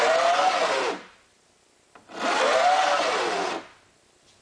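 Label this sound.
file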